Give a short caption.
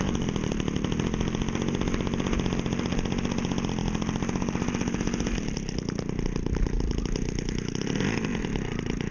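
Radio-controlled Pilatus PC-6 Porter model's engine running at low throttle as the model taxis, its note rising and falling a little a few times with the throttle.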